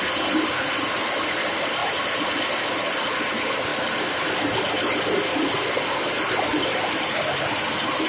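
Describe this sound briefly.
Plastic scrap grinder running and cutting PET bottles: a steady rushing machine noise with a constant whine, and the plastic crackling as it is chopped, with a few louder cracks now and then.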